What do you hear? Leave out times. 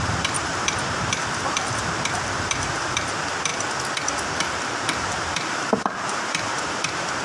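Hydraulic bottle jack being pumped by its handle to raise a forklift reach truck's leg, giving many light irregular metallic clicks over a steady hiss.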